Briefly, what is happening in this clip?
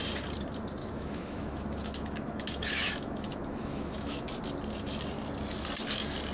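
Scattered metallic clicks and rattling of carabiners and climbing gear being handled and clipped, over a steady low background noise.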